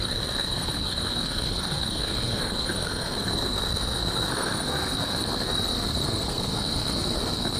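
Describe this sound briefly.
Helicopter running on the ground with its main rotor turning: a steady, loud rushing noise with a constant high-pitched whine over it.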